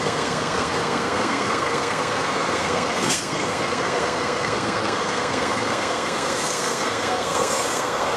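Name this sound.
diesel locomotive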